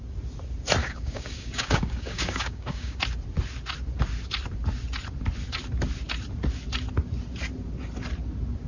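Thick, fluffy cloud dough slime being squeezed and stretched by hand, giving irregular soft crunches and crackling clicks, a few each second.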